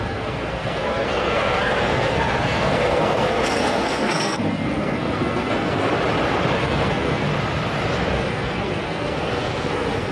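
Wooden roller coaster train rumbling and clattering along its timber track, with a brief high squeal about three and a half seconds in.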